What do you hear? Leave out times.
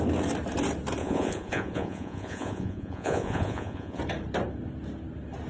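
A hay bag being hung up inside a metal horse trailer: rustling of hay and fabric with scattered knocks and clatter against the trailer.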